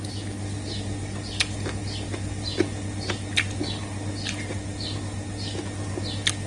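A small bird calling outdoors, one short high chirp repeated about every half second, over a steady low hum, with a few sharp clicks scattered through.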